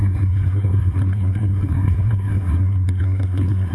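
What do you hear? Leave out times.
Steady low rumble of wind buffeting and road vibration on a GoPro Hero 2 mounted on a moving bicycle's seat post, with a thin steady tone running under it.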